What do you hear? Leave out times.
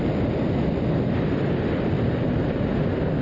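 Yamaha R1 sportbike's inline-four engine running as the bike cruises along the road, heard from on board under heavy wind rush.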